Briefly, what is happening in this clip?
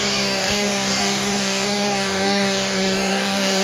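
Pro Street class diesel pulling truck's engine at full throttle as it pulls a sled, a steady high engine note over heavy turbo and exhaust noise.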